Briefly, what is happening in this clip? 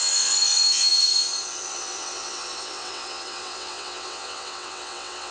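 Sound decoder of an ESU H0 model class 216 diesel locomotive playing its diesel engine sound.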